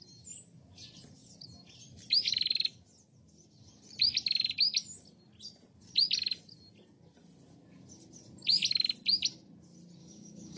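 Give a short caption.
Female prenjak calling actively.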